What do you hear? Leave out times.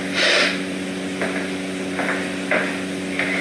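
Footsteps and small knocks of a person in boots moving about a vinyl-plank floor, over a steady electrical hum.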